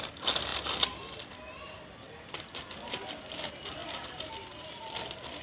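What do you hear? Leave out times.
A plastic snack packet crinkling in the hands while scissors cut it open, as a run of irregular crackles and snips.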